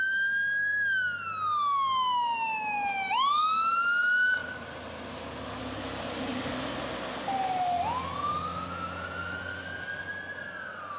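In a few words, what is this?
siren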